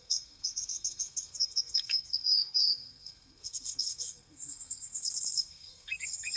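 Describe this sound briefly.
Caged jungle flycatcher, the bird Indonesian keepers call SRDC (sikatan rimba dada coklat), singing at length in quick, varied high phrases full of fill notes, with short pauses between. A few sharp clicks sound in between.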